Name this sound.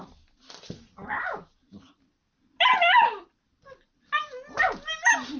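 dog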